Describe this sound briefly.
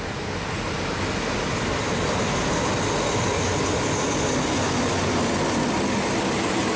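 A diesel locomotive-hauled passenger train passing close by, with a steady rumble of wheels on the rails.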